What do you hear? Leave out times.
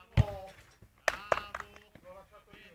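Sharp thuds of a football being kicked on an artificial-turf pitch.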